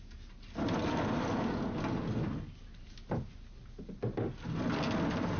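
Wooden sliding shoji door running along its track for about two seconds as it opens, a few soft knocks, then a second slide near the end as it is pulled along again.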